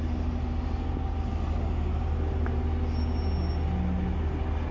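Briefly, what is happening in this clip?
A vehicle engine running steadily with a low rumble while driving, with an occasional short knock.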